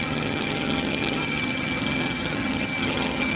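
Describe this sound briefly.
Hand-held electric disc sander running steadily with a high motor whine as it sands the steel front panel and bumper of a VW Kombi for paint.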